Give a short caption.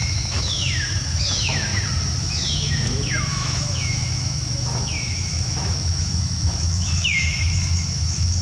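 Outdoor ambience: a steady high-pitched insect drone over a low rumble.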